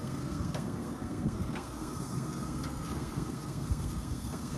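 Turkey burger patties sizzling on the hot grate of a Pit Boss pellet grill with the lid open, a steady crackling hiss. A few light clicks of metal tongs as the patties are lifted off.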